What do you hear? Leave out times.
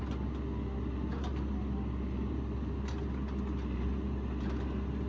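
Caterpillar 416F backhoe loader's diesel engine running steadily while the backhoe arm digs, with a few faint clicks.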